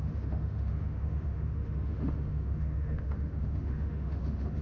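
Water lapping against a kayak's hull over a low, steady rumble of wind on the microphone, with a few faint ticks and knocks.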